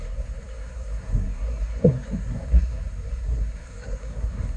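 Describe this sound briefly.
Small sailboat under way in a fresh breeze: wind rumbling on the microphone.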